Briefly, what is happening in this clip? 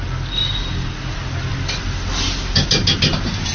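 A metal spatula scraping and clinking in a wok of food frying in oil, in scattered clusters of strokes.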